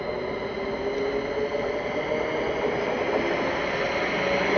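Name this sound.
electric train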